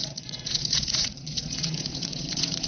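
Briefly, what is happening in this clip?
The crisp, flaky fried crust of an aloo khasta kachori crackling and crumbling as it is broken open by hand.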